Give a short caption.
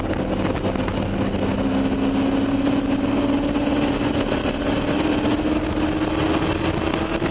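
Ford Mustang race car's V8 engine heard from inside the cabin, pulling hard in a long, slowly rising note.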